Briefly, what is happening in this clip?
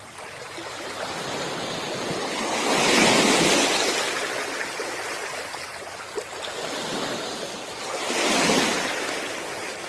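Small sea waves washing onto a sandy beach.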